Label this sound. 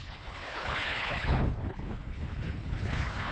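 skis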